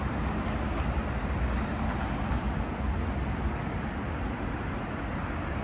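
Steady city street traffic noise, a constant rumble of passing road vehicles that fades in at the start.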